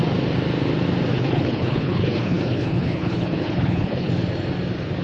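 An engine running steadily: a constant low drone.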